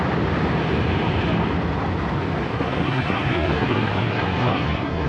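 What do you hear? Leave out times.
Frota P metro train running along a station platform, a loud steady rolling noise of the train on the rails.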